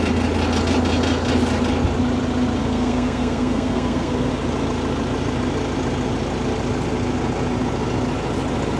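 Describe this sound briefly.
A steady low engine hum, like an engine idling.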